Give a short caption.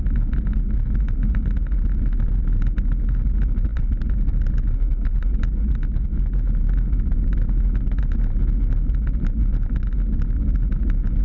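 Bicycle riding on rough, cracked asphalt, heard from a bike-mounted camera: a steady low rumble of wind and tyre noise, with many small clicks and rattles from the bike and mount over the broken surface.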